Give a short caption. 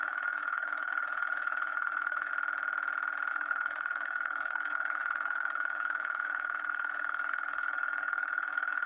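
A steady, loud high whine with a weaker lower hum and a faint, evenly repeating low pulse beneath it, unchanging with no separate events.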